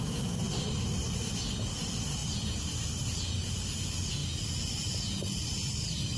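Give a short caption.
Night-time insects calling.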